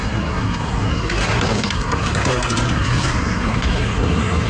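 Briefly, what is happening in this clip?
Escalator running with a steady low rumble, with a few short clatters from a loaded shopping cart riding the cart escalator beside it.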